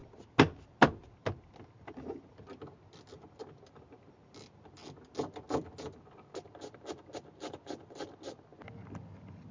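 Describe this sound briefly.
Hands handling and knocking on the plastic driver's door trim panel of a GMC Envoy. Scattered sharp clicks and knocks.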